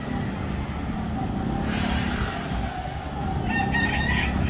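A rooster crowing once, a long call starting a little past three seconds in and lasting about a second and a half, over a steady bed of alley street noise.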